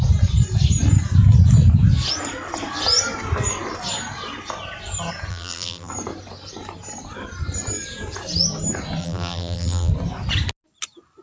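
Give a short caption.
Small birds chirping over and over in short, high, falling notes.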